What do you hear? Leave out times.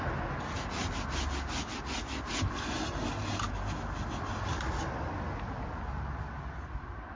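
A stiff brush scrubbing car seat upholstery and carpet with detergent, in quick back-and-forth strokes with a few brief pauses.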